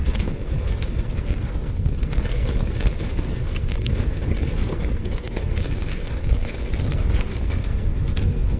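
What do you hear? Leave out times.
Steady wind rumble on the microphone over a continuous fine crackle of gravel, moving along a gravel trail.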